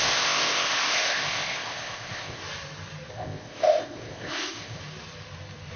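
Canned coconut milk poured into a hot frying pan of pork belly, sizzling loudly at first and dying down over a couple of seconds. Near four seconds in there is a sharp clack, then a brief scrape of a spatula stirring the pan.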